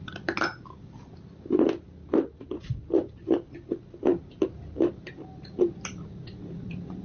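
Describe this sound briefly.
A person biting and chewing pieces of baked Punjab clay (mitti).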